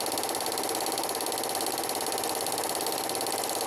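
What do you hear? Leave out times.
Cine film projector running steadily: an even mechanical noise with a constant hum that does not change.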